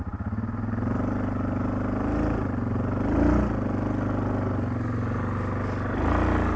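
Yamaha Kodiak ATV engine running at low throttle while the quad backs up, rising in pitch briefly about two and a half seconds in and again near the end.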